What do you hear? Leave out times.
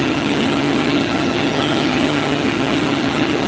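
A steady low rumble of background noise that holds even throughout.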